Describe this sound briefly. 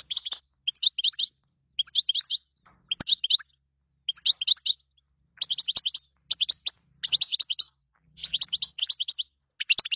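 European goldfinch calling.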